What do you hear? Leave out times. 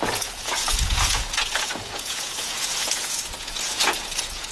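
A knife chopping and hacking on a bamboo deck.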